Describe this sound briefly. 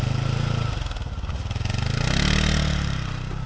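Off-road vehicle engine running under load, its pitch rising and falling repeatedly as the throttle is worked.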